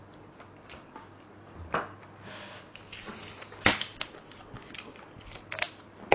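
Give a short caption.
Coca-Cola poured from a plastic bottle into a cup near the microphone.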